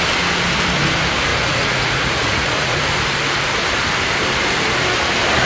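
Heavy rain falling steadily on a flooded street, a constant even hiss of rain on standing water.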